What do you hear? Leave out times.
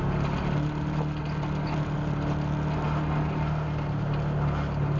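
Side-by-side off-road vehicle's engine running steadily under way.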